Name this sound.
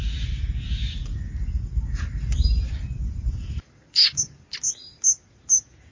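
parrot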